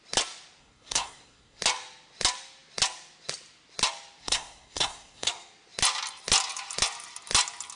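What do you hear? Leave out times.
A long run of sharp, gunshot-like cracks, each with a brief metallic ring, as shots punch holes into an aluminium soda can.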